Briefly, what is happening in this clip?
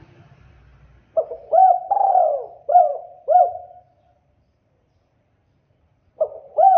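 Spotted dove cooing.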